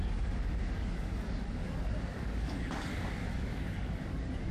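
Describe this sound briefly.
Outdoor ambience in a busy pedestrian plaza: a steady low rumble.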